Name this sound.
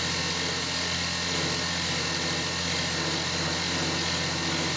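milling machine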